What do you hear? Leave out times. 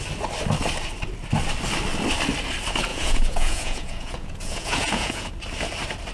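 Crinkling and rustling of the thin white protective wrapping sheet as it is pulled off a small cube-shaped alarm clock, with a few light knocks as the clock and its cord are handled.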